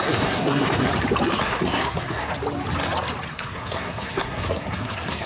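Cow slurping watery feed mash from a large aluminium basin, with wet sloshing and dripping as a hand stirs the mash. A steady run of small wet clicks and splashes.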